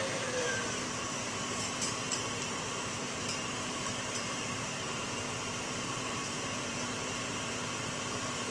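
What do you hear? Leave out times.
A kitchen appliance running with a steady electric whir, with a few light clicks of a wire whisk stirring in a steel saucepan.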